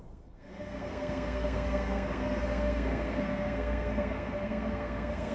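Electric high-speed passenger train running through a station: a steady rumble and hum with a held tone, growing in about half a second in.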